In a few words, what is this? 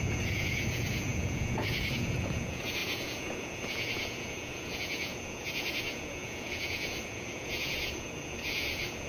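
crickets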